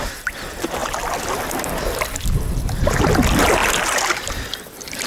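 Oars splashing and water trickling as an inflatable rubber boat is rowed across shallow floodwater, the splashing swelling and fading a few times.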